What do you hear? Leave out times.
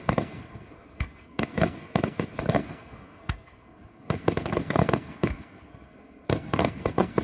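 Daytime fireworks.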